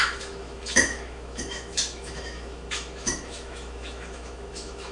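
Metal fork clinking and scraping against a plate of loaded fries while eating, with a few sharp clinks in the first three and a half seconds, then only faint small clicks.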